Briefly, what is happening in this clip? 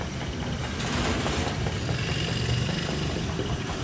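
Small electric water pump running with a steady low hum.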